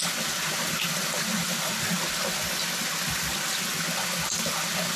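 Steady rushing hiss of flowing water, with a few faint clicks near the start, about a second in, and again near the end.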